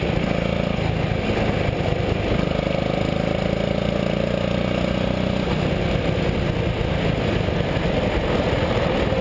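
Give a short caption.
Go-kart engine heard onboard, running under load around the track, its pitch rising and falling as the kart speeds up on the straights and slows for the corners.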